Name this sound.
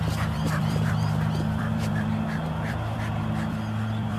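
dog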